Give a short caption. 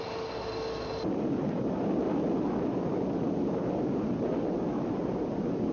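Jet aircraft in flight: a steady rushing noise.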